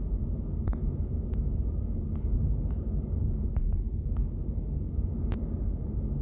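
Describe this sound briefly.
A steady low rumble, with faint scattered clicks.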